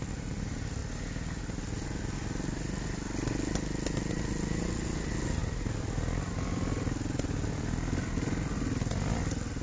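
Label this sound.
motorcycle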